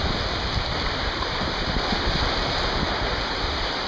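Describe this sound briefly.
Wind buffeting the microphone: a steady rushing noise with an uneven low rumble that comes and goes in gusts.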